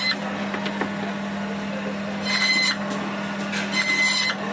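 Electric band saw running with a steady hum, its blade cutting through pieces of rohu fish. Three cuts, at the start, about halfway through and near the end, each a brief loud hiss and whine of about half a second.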